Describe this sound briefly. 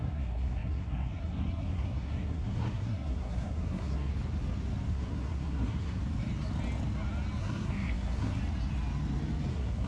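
Motorcycle engines running steadily with a deep, pulsing rumble, mixed with indistinct voices.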